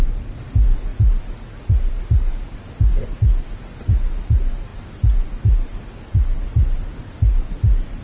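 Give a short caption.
Slow heartbeat.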